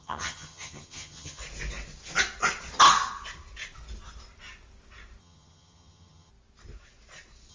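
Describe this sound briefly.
Dogs barking in about six short bouts, with quieter stretches between them; a French bulldog is going after a Catahoula.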